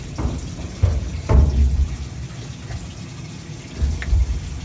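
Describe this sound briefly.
Small hands slapping the flat sheet-metal side of a white household appliance, giving deep drum-like thumps.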